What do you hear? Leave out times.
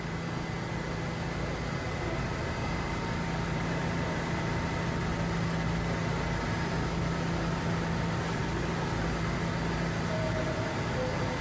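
New York City subway train in a station.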